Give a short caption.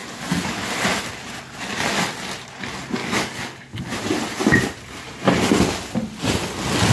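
Clear plastic stretch-wrap film being cut and pulled off, crinkling and rustling in irregular bursts.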